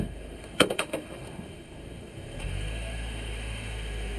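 A few sharp knocks in the first second. Then, about two and a half seconds in, a race car's engine settles into a low, steady idle.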